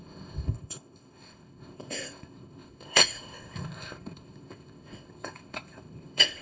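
Metal spoon and fork clinking and scraping against a ceramic dinner plate while eating, with a few separate sharp clinks, the loudest about two and a half seconds in and near the end. There is also a soft low thump about half a second in.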